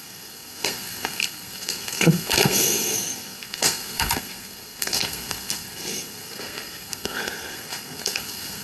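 Backing paper being peeled off a clear Tenacious Tape adhesive repair patch as it is handled: scattered sharp clicks and crackles, with a few louder snaps about two and a half and four seconds in.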